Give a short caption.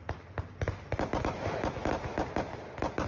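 Aerial fireworks bursting overhead in two long runs of rapid, sharp crackling bangs, with a few single reports between them.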